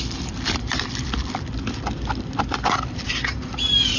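Light clicks and knocks from handling a small orange plastic case of folding metal utensils: one about a second in and two close together near three seconds.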